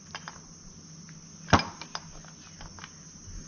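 Light clicks and taps of small metal carburetor parts and hand tools being handled on a workbench, with one sharper click about one and a half seconds in.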